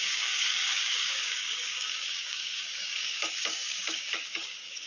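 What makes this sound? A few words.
frying pan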